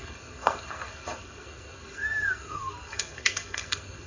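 Plastic grab handle being scrubbed and handled with a rag: scattered light clicks and taps, with a quick cluster of clicks near the end. About two seconds in comes one clear high note that rises briefly and then slides down.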